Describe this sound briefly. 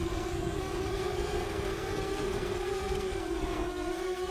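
ZMR250 quadcopter's brushless motors and propellers whining steadily, heard from the camera on board.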